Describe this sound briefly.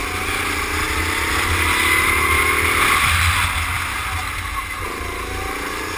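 Rental go-kart engine heard onboard, revving up along each straight and cutting back as the driver lifts off for the corners, about six climbs in all.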